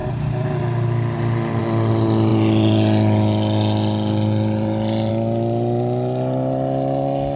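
A motor running with a steady hum, its pitch sagging slightly and rising again, then cutting off suddenly at the end.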